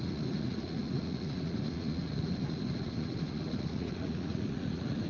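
Steady cabin noise inside an Airbus A330-900neo on descent: a low, even rumble of airflow and its Rolls-Royce Trent 7000 engines, with a thin steady high whine on top.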